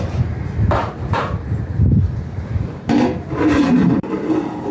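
A wooden-handled ladle knocking and scraping in a clay pot of biryani, a handful of separate knocks, then a steel plate lid clattering against the pot.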